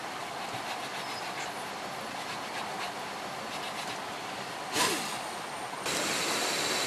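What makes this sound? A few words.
hand saw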